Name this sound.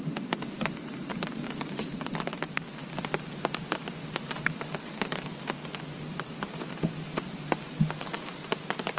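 rain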